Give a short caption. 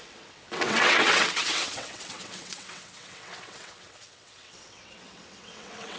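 Mountain bike riding past close on a dirt and leaf-litter trail: tyre noise on the dirt and a buzz from the coasting bike.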